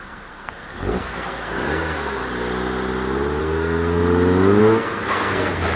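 Mazda MX-5's four-cylinder engine pulling away and accelerating, its note climbing steadily in pitch for about three seconds, then dropping off suddenly as the throttle is lifted. Wind and road noise underneath.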